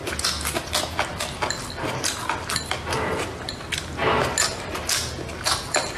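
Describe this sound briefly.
A person chewing crunchy cold-dressed tilapia fish skin up close, with many crisp, irregular crunches and mouth clicks.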